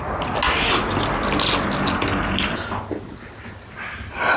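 Spicy ramen noodles being slurped and chewed, a wet sucking sound with a few sharp smacks, dying down about three seconds in.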